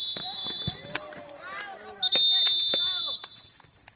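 Referee's whistle blown twice in long, steady, shrill blasts: the first is already sounding at the start and stops about a second in, and the second runs from just after two seconds in to about three and a half seconds. Players' voices are heard between the blasts.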